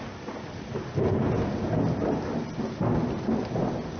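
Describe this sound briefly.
Thunder rumbling over steady rain.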